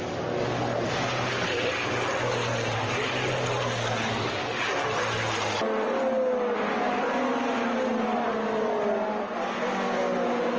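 A MAN race truck's diesel engine running hard, a steady low drone under heavy noise. About six seconds in it gives way abruptly to several race-car engines whose notes fall in pitch.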